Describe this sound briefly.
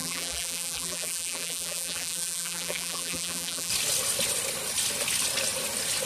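Kitchen faucet running steadily into a stainless steel sink, the stream splashing over raw chicken wings being rinsed by hand in a small strainer bowl. A faint steady hum sits under the water.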